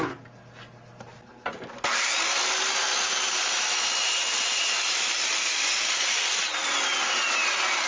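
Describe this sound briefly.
A saw cutting through wood.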